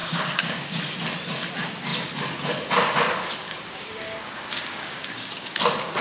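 Busy public ambience: a steady low hum under irregular clattering knocks, with brief snatches of people's voices about two and a half seconds in and again near the end.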